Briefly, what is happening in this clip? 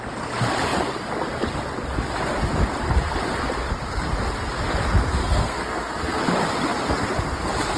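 Small waves lapping and washing onto a sandy beach, a steady rush of surf that swells and eases. A couple of brief low thumps come from wind on the microphone.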